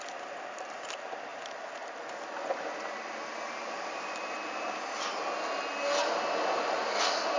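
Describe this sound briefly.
Car driving, heard from inside the cabin: steady engine and road noise, with the engine note drifting gently up and down as the speed changes, and a few sharp clicks.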